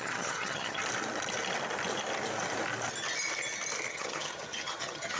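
Battery-driven spiral-screw ball lift of a plastic block marble run running, with a steady, dense clatter of gear motor and plastic balls rattling inside the clear tube.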